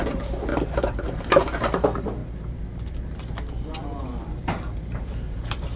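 Trading cards and their plastic sleeves being handled and shuffled by hand: soft rustling with scattered light clicks and taps.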